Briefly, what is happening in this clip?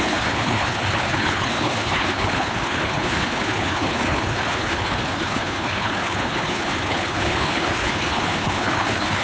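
Wastewater gushing from a concrete outfall into a river: a steady rushing of churning water.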